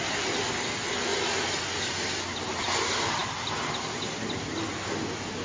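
Outdoor background noise, a steady rushing hiss, with short high chirps repeating about four times a second for a few stretches.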